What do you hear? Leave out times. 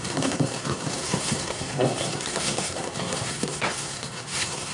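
Stiff polyester-polypropylene fabric mesh rustling and crinkling as hands pinch and gather it into ruffles.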